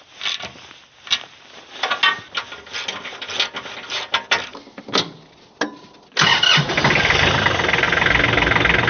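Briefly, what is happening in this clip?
A few scattered metal clinks and knocks from hand tools.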